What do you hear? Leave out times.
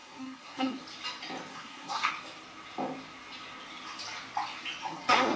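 Hands splashing and sloshing water in tin buckets, in uneven splashes and knocks.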